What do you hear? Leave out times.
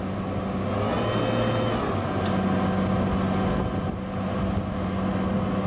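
Caterpillar 7.2L inline-six diesel engine of a Sterling L7500 truck running with a steady note.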